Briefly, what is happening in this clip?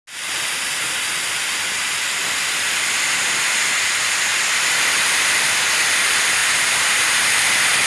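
Steady hiss with no other sound.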